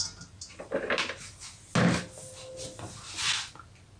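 Grated carrots rustling softly as they slide out of a plastic bowl into a stainless steel pan, with one sharp knock about two seconds in, followed by a short faint ring.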